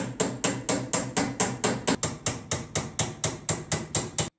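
Hand hammer striking the aluminium capping rail and rivets of a Land Rover Series IIA rear tub: rapid, evenly spaced metal blows, about four to five a second, each ringing briefly, that stop abruptly near the end.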